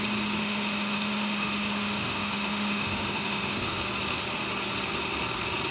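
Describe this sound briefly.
Countertop blender with a glass jar running at full speed, grinding crab pieces in liquid.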